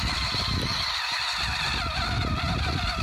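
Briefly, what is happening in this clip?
Radio-controlled toy tractor's small electric motor and gearbox whining as it drives over gravel, the pitch wavering with speed and the whine cutting out briefly several times, over a low rumble.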